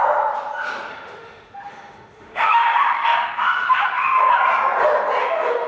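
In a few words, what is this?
dog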